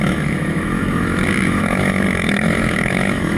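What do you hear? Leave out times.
Dirt bike engine heard from on board the bike.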